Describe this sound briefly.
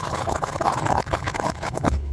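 Car tyre rolling slowly over objects on asphalt with the engine idling.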